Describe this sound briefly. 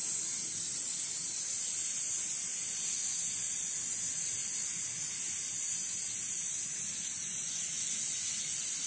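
Hot air welding machine blowing hot air onto PVC duct tape.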